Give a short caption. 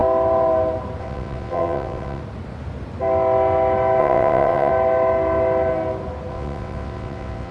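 Freight locomotive air horn sounding a multi-note chord.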